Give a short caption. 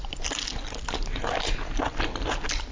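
Close-miked eating: a person biting into and chewing soft pan-fried dumplings, with many short mouth clicks throughout.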